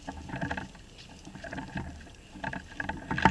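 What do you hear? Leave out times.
Handling noise on a rifle-mounted camera.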